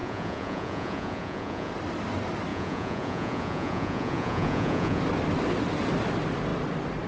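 Ocean surf breaking and washing on the beach, a steady rush of water that grows louder about halfway through and eases off near the end.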